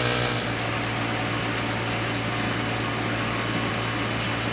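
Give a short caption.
Honda WX10 four-stroke portable water pump's small engine starting, its pitch rising quickly to a steady high-speed run.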